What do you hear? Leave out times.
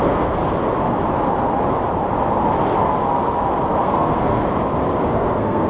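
Wind rushing hard over an action camera's microphone during a tandem paraglider flight, with a thin whistling tone that wavers up and down.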